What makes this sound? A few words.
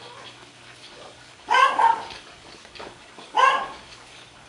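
dog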